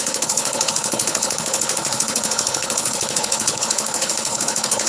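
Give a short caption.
Non-hole spangle film motif machine running at speed, punching sequins out of hot-melt film. It makes a rapid, even mechanical chatter over a steady hum, with no pauses.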